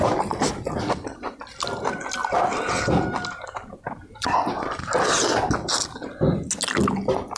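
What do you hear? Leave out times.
Close-miked eating: wet chewing of a mouthful of rice, with a run of sharp lip smacks and mouth clicks.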